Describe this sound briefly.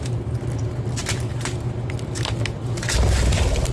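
Budgerigars in an aviary giving a few short, sparse chirps over a steady low hum.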